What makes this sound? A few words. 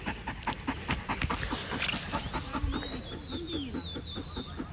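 dog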